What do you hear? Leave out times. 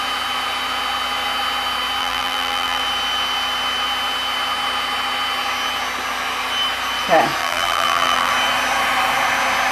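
Heat gun running steadily, an even blowing rush with a constant fan whine, used to heat wet epoxy resin.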